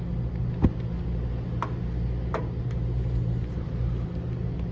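A few sharp metal clicks and knocks as a lidded enamelware stockpot is gripped and handled on a propane grill's side burner, over a steady low rumble. The loudest click comes about a second in.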